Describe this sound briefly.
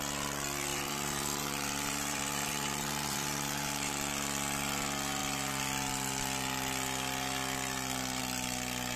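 New Holland tractor's diesel engine running steadily at a constant speed under load, pulling through soft soil.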